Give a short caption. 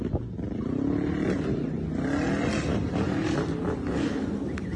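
Motor vehicle engines revving, their pitch rising and falling again and again.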